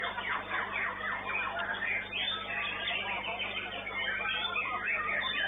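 White-rumped shamas (murai batu) singing: a rapid, unbroken run of varied chirps, whistles and trills, with several birds' songs overlapping.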